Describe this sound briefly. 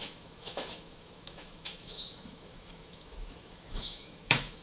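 Irregular light clicks and taps from small tools and parts being handled on a workbench.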